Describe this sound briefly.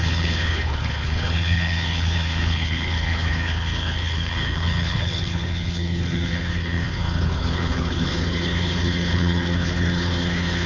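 Mini pocket dirt bike's 49cc air-cooled single-cylinder two-stroke engine running steadily as it is ridden.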